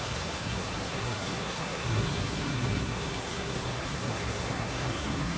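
Steady rain, with a low roll of thunder starting about one and a half seconds in and fading after about a second.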